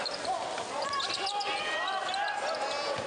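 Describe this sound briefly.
A basketball being dribbled on a hardwood court, a string of bounces over the murmur of a crowd in an arena.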